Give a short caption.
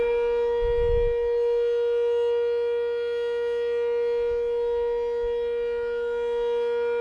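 Eight-port Sentry 10V outdoor warning siren sounding for a fire siren test.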